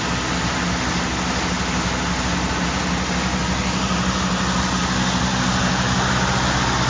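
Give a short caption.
Broce RJ300 four-wheel road broom running steadily as it drives along, its engine note mixed with a broad hiss from the eight-foot rotating brush sweeping the pavement.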